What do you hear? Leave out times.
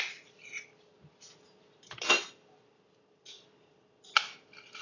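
A small knife clinking and scraping against a small plate as roasted garlic is scraped off it: a handful of separate clicks and scrapes, two of them sharper and louder, over a faint steady hum.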